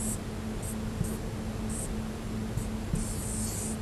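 Marker pen drawing on a whiteboard: a series of short, faint strokes, the longest near the end, as a stick figure is drawn.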